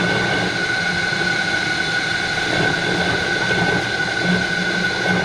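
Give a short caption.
Kudzu-root juicing machine running steadily, a motor hum with a constant high whine over it.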